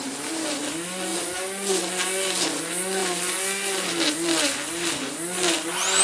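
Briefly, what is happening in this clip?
Corded electric grass trimmer running as it cuts long grass. Its motor pitch rises and falls over and over as the load changes, and a high whine climbs and holds each time it runs freer.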